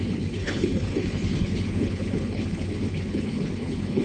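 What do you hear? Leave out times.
Kubota mini excavators' diesel engines running steadily under hydraulic load while grading sand.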